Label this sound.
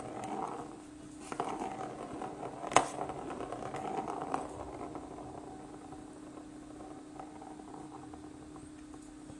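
cat toy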